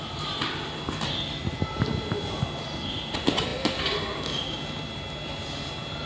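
An Alexandrine parakeet making several short, soft chirps, with a few sharp clicks a little past the middle.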